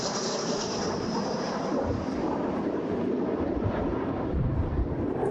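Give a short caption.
Jet noise from Alpha Jets' twin Larzac turbofan engines, running steadily.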